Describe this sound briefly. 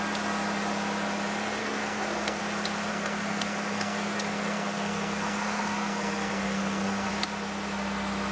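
Jeep Wrangler JK engine idling steadily, with a few faint clicks over it.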